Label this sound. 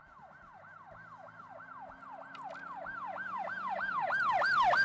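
siren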